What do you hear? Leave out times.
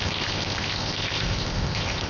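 Water from a plastic watering can sprinkling steadily onto soil, a faint continuous pour with a few sharper splash ticks.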